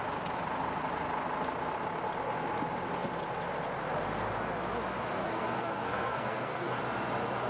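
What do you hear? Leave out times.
Diesel engines of road-paving machinery, a motor grader and a dump truck, running steadily at close range, with people talking in the background.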